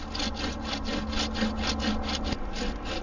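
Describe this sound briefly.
Manual pocket chain saw, a flexible cutting chain with a handle at each end, pulled back and forth through a fallen tree trunk.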